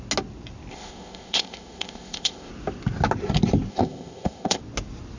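Plastic clicks and taps as sunglasses are folded and set into a car's overhead-console sunglass holder, followed by a cluster of knocks a little past two and a half seconds in as the holder lid is pushed shut.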